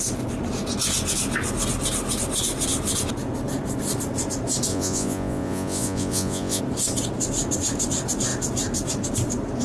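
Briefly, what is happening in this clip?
Sandpaper rubbed by hand over a small metal teapot part, in bouts of quick back-and-forth strokes with short pauses between them.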